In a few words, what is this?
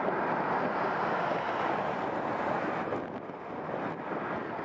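road traffic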